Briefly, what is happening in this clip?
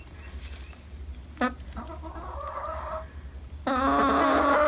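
Chickens calling in the coop.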